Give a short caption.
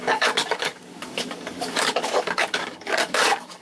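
Cordless impact driver rattling in short repeated bursts as it backs out screws and bolts, with knocks and clatter of plastic body panels being handled between the bursts.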